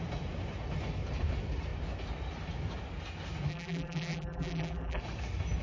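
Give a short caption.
Freight cars, mostly tank cars, rolling past on steel wheels: a steady low rumble with wheels clicking over rail joints and a few brief, faint wheel squeals.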